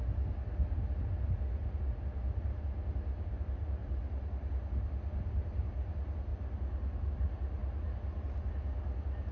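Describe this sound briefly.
Amtrak train hauled by an electric locomotive approaching and coming alongside.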